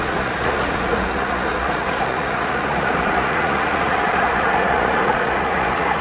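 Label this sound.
car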